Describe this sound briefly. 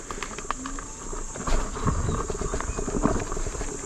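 Insects keep up a steady high-pitched drone while an electric unicycle rolls over leaf litter and twigs, giving scattered clicks and crackles.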